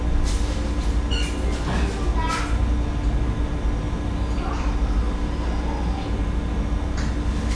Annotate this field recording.
Gravação do ambiente doméstico com outros sons das casas vizinhas e pessoas na rua.